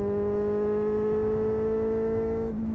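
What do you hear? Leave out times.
Suzuki GSF 600 Bandit's inline-four engine running through a Leo Vince SBK aftermarket exhaust while riding.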